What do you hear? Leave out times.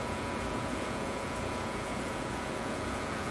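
Steady rushing of cleanroom air handling.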